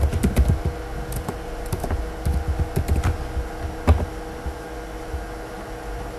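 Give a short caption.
Computer keyboard keys clicking as a few characters are typed, in short irregular runs, mostly in the first two-thirds, over a faint steady hum.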